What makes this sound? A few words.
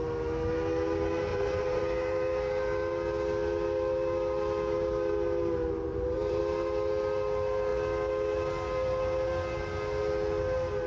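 whistle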